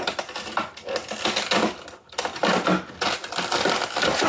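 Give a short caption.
Plastic toy packaging crinkling and crackling as it is handled and pulled open: dense, irregular rapid clicks in long stretches, with a couple of brief pauses.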